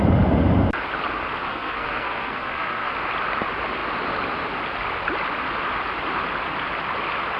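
Water spilling over a low dam spillway, a loud deep rush that cuts off about half a second in; then a shallow river running fast over rocks, a steady even rushing hiss.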